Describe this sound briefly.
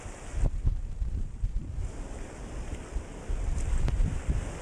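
Wind buffeting the microphone in gusts over the rush of ocean surf washing through a rocky tide pool.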